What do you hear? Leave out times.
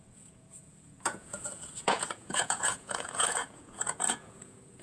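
Small brass alcohol burner being handled and set down.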